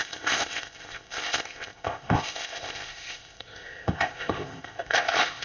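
Clear plastic shrink wrap being torn and crinkled off a trading-card box, in irregular crackling tears, loudest about two seconds in and again near the end.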